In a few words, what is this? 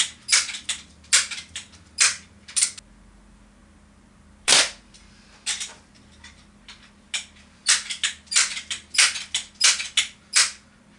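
air pistol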